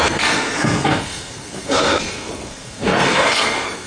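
A man breathing hard through his open mouth, exhausted after exercise, with heavy breaths about once a second.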